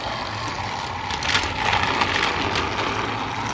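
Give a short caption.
Battery-powered Mattel All Engines Go Percy toy train running laps of plastic Trackmaster track.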